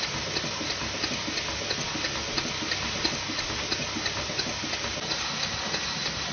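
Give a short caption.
Stuart Twin Victoria twin-cylinder model mill engine running on compressed air: a fast, even stream of exhaust chuffs over a steady hiss, with light ticking.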